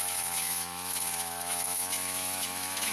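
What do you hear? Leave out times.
Backpack brush cutter engine running at cutting speed, its pitch rising and falling over and over as the blade works through grass and weeds, with scattered sharp ticks.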